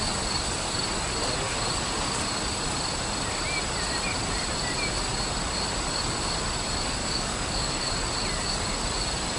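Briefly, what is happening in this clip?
Shallow river flowing over stones, a steady rush, under a continuous high pulsing insect trill, with a few faint bird chirps.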